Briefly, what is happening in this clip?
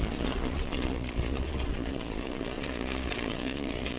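Mountain bike riding a singletrack trail, heard from a camera on the bike or rider: steady wind rumble on the microphone and tyre noise, with scattered sharp clicks and rattles over the bumps.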